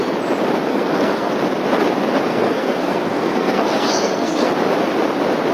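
Steady outdoor background noise with a few short, high bird chirps: one near the start, one about four seconds in, and one near the end.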